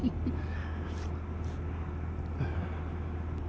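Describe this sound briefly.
Honda Monkey 125's single-cylinder four-stroke engine running steadily at cruising speed, with a constant low drone under an even rush of wind and road noise.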